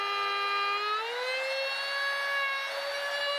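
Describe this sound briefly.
Anesty compact trim router running at full speed while routing the edge of a plywood board: a high, steady motor whine whose pitch drops and climbs back several times as it works along the cut.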